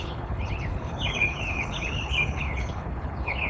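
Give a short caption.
Several garden birds singing at once, a chorus of overlapping chirps, trills and a few high whistled notes, over a steady low background rumble.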